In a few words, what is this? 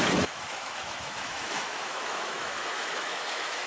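wind, waves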